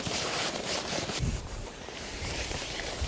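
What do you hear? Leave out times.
Rustling and crinkling of a pop-up photography hide's camouflage fabric and groundsheet being handled and folded, with constant crackles and a few sharper clicks and knocks.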